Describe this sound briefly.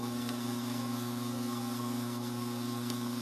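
Strauch Mad Batt'r electric drum carder running while carding dog hair, its motor giving a steady hum made of several even tones.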